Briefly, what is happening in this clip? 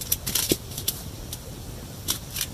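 Small plastic bags of diamond-painting drills being handled and sorted, giving faint, scattered spells of crinkling and rattling clicks.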